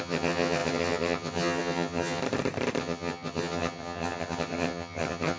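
A long string of firecrackers hanging beneath a rising hot-air balloon goes off in a dense, irregular crackle of sharp bangs, many a second, without a break.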